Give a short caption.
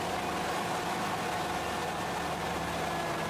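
Engine of a WWII-era amphibious duck boat running steadily as it cruises on the river, a constant low drone with a steady hum.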